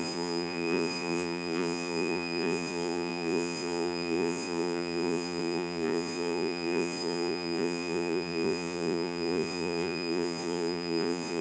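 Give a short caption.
Automatic candle printing machine running steadily, its chain conveyor carrying the candles with a continuous clattering rattle. Two steady high-pitched whines sit over the clatter.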